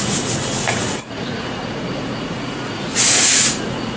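Cut pieces of dressmaking fabric rustling as they are handled and spread out. A louder swish of cloth comes a little after three seconds in and lasts about half a second.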